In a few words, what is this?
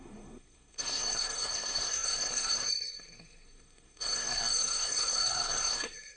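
car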